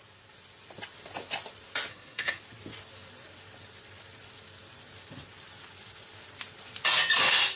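A few light clicks and knocks, then about seven seconds in a loud, short burst of sizzling as butter goes into the hot pot of jollof rice.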